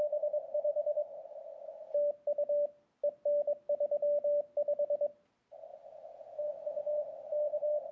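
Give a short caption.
Morse code (CW) from a 6-meter amateur radio transceiver: a tone of about 600 Hz keyed in quick dots and dashes, exchanged during a contest.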